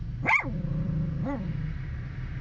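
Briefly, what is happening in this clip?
Small dog barking in short, sharp barks.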